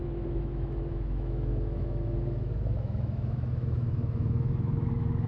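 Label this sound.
excavator engine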